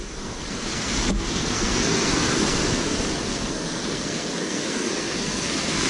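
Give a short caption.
Surf waves washing up the beach, the wash swelling and easing.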